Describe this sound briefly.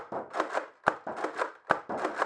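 Nerf Rival Atlas XVI-1200 pump-action blaster being pumped hard and fast, its slide clacking and firing foam rounds, two per pump. A few scattered clicks come first.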